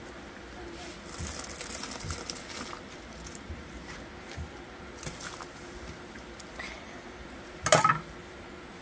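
Kitchen handling noises in a small room: scattered soft knocks and rustling, with one louder clatter about seven and a half seconds in.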